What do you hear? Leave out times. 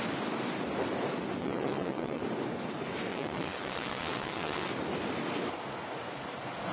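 Steady rush of wind and sea water around a Class40 racing yacht under sail in choppy seas, with wind buffeting the microphone.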